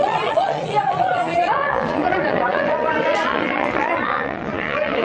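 Several people talking loudly at once, their voices overlapping so that no single speaker stands out.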